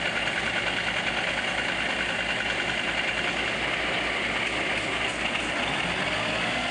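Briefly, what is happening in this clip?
Dump truck's engine running steadily as its raised bed tips out a load of road base material, with a steady low hum and the pitch bending briefly a couple of times.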